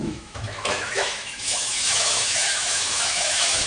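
A kitchen sink tap running steadily into the sink for about two seconds and shutting off near the end, after a few knocks of items being handled at the counter.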